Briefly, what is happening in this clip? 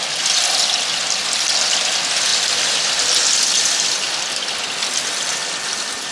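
Graupel (soft hail) falling.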